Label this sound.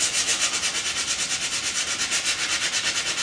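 sandpaper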